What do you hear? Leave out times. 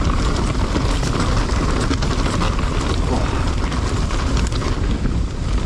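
Wind buffeting an action camera's microphone and a mountain bike's tyres rumbling over a rough, rocky trail at speed on a descent, with a few sharp knocks from the bike hitting rocks.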